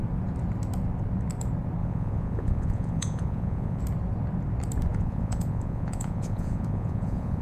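Irregular keystrokes and clicks on a computer keyboard, scattered sharp taps, over a steady low hum.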